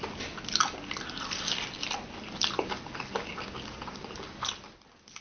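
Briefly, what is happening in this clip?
Close-up eating sounds of a person chewing spicy noodles and biting into fried chicken, with many short wet mouth clicks and crackles.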